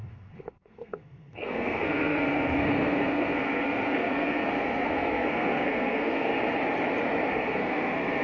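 Electric hot air gun switched on about one and a half seconds in, blowing steadily, then switched off abruptly near the end. It is aimed at the freshly coated coils of a rewound circular saw stator, heating them. A few light knocks come just before it starts.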